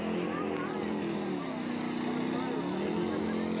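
Car engines on the race track revving up and down, their pitch rising and falling in slow sweeps, with spectators' voices over them.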